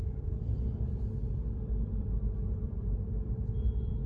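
Car engine and road rumble heard inside a moving car's cabin: a steady low rumble with a constant hum over it.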